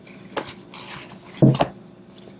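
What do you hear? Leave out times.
Handling noise on a tabletop: rustling and a few soft knocks as objects are moved and set down.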